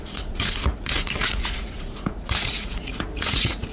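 A tarot deck being shuffled by hand: a string of irregular papery rustles and light card snaps.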